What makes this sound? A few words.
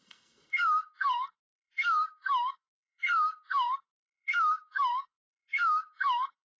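whistle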